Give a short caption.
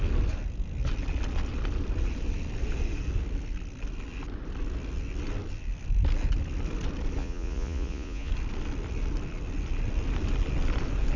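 Mountain bike running fast down a dirt trail: a steady rush of wind on the camera microphone mixed with tyre roar and rattling of the bike, easing off briefly a few times.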